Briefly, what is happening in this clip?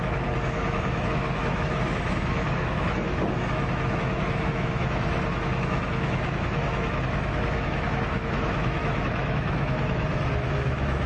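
A 1991 Ford F-250's 7.3-litre IDI diesel V8 running steadily at low revs in first gear, crawling along a rough track, heard from inside the cab.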